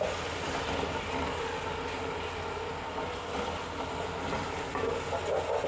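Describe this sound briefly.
Chopped tomatoes go into hot oil with fried onions and ginger-garlic paste in an aluminium pot.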